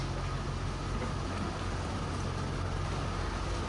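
Steady low engine hum of an idling diesel train at a station platform, with a faint steady high tone over it and a few faint ticks.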